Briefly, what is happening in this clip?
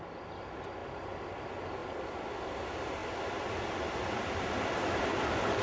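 Freight train of hopper wagons approaching and passing close by.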